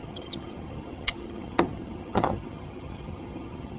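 About four faint, separate clicks and taps from handling a NanoVNA: a stylus tapping its touchscreen.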